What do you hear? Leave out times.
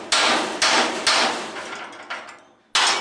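Hammer blows on a punch driving rivets out of a 1930 Ford pickup's steel chassis rails.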